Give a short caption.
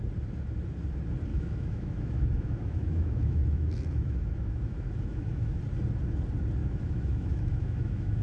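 Steady road noise inside a car's cabin at highway speed: engine and tyre rumble on a rain-wet interstate.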